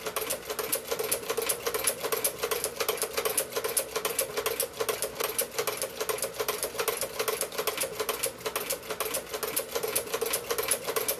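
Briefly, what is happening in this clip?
1908 Singer 29-4 treadle sewing machine stitching through leather, a fast, even clicking of the needle mechanism that keeps a steady pace throughout.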